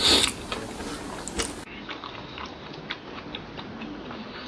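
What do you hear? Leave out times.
Close-miked chewing and mouth sounds of a person eating rice and sardines by hand, with wet smacks and frequent sharp clicks.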